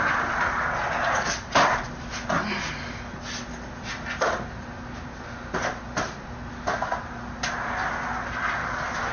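Skateboard on basement carpet: its wheels rolling, then a loud clack of the wooden board hitting the floor about two seconds in. Several lighter knocks follow, and rolling is heard again near the end.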